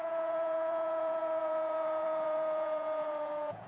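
A man's voice holding one long, steady shouted note, a drawn-out goal cry, which sags slightly in pitch and stops shortly before the end.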